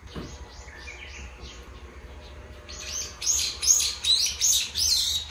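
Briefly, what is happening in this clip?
Small songbird chirping.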